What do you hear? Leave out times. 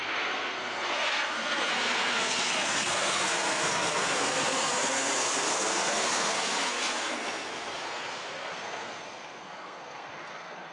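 Boeing 737-800 jet airliner with CFM56 turbofans on final approach, gear down, passing low overhead.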